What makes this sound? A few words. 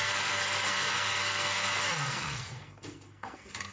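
blender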